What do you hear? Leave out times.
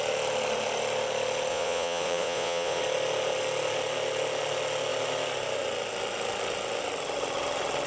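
Makita DJV180 18V cordless top-handle jigsaw cutting through a board in orbital mode, running flat out.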